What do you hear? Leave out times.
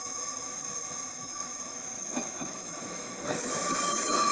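Nankai 2000 series electric train rounding a curve, its wheels squealing with a steady high tone over the running noise.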